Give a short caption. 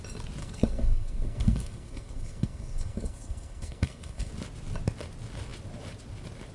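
Hands crushing and crumbling chunks of gym chalk over a bowl of loose powder: a steady run of irregular soft, crunchy crackles and powdery rubbing, with a few louder, dull thumps where lumps are squeezed and pressed down.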